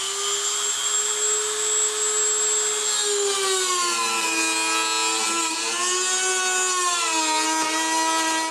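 Dremel rotary tool with a cutting wheel running at a high, steady whine while cutting through plastic. From about three seconds in, its pitch sags and wavers as it cuts, and the motor stops shortly before the end.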